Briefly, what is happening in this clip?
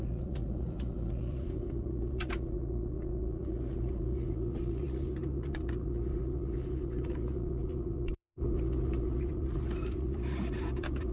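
Audi A6's 2.0 TDI four-cylinder diesel engine idling steadily, with faint ticks over a low, even hum.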